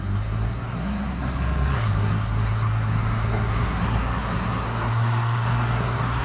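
Cummins 5.9L common-rail inline-six turbo diesel, fitted with an Industrial Injection PhatShaft 62 turbo, running on a chassis dyno ahead of a pull. The engine note steps up twice early on and then holds steady, while a faint whine slowly rises in pitch.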